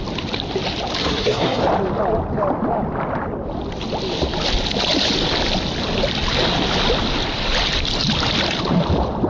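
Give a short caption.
Choppy sea water rushing and splashing against a sea kayak's hull in several long surges of hiss as it moves through the waves, with wind rumbling on the microphone.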